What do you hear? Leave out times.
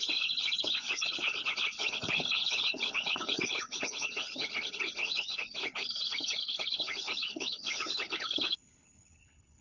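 Dense, continuous high-pitched bird chirping and twittering.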